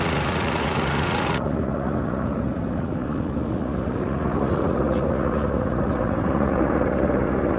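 A fire water tender's engine runs steadily for about two seconds. Then a UH-60 Black Hawk helicopter, flying with a water bucket slung beneath it, takes over as a steady rotor drone that grows louder about four seconds in.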